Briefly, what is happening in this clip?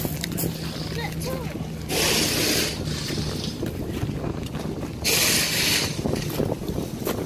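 Background voices and outdoor ambience.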